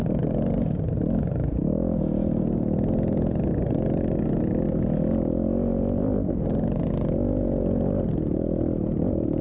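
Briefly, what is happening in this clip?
Dirt bike engines racing, their pitch rising and falling as they rev.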